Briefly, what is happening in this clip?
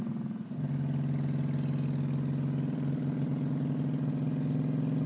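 Honda Shadow's V-twin engine running under way on the road.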